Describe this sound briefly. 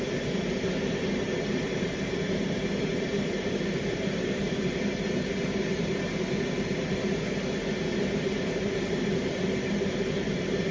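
Glassworking bench torch flame burning steadily, a constant low rushing noise with a faint steady hum, while borosilicate glass is heated in it.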